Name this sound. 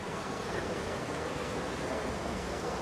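ambient noise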